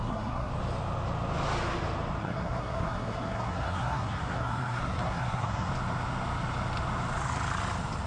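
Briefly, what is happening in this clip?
Auto-rickshaw (tuk-tuk) engine running and road noise heard from inside its open cabin while driving, a steady low rumble.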